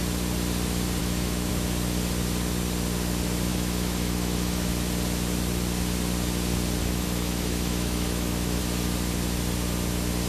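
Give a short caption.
Steady static hiss with a low mains-type hum under it, unchanging throughout: the noise of a blank analog video signal showing snow.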